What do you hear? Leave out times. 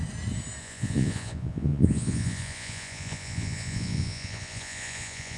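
Kabolite radio-controlled hydraulic excavator's pump whining in several short spells, its pitch rising and falling as the boom and arm are raised, with brief pauses between moves.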